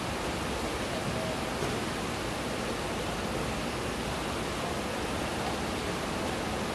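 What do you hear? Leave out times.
A steady, even rushing noise that does not change.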